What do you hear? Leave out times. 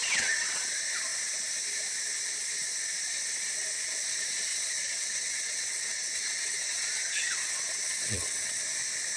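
Steady shrill chorus of tropical forest insects, with scattered crackles and clicks of footsteps on dry leaf litter and a few short chirps.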